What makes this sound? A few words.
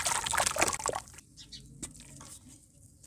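wet dirt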